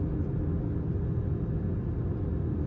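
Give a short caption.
Cabin noise inside an Airbus A321-231 on approach: the steady low rumble of its IAE V2500 turbofans and the airflow over the fuselage, with a steady hum running through it.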